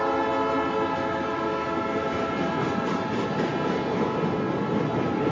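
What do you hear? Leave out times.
Train horn sounding long, steady chord-like blasts.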